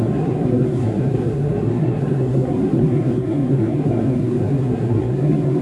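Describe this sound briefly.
Steady low rumble of jet airliner cabin noise in cruise: engine and airflow noise heard inside the cabin beside the wing-mounted turbofan.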